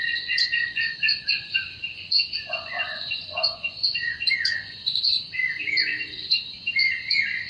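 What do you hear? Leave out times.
A dense, high-pitched insect chorus with fast pulsing trills, which the uploader takes for cicadas.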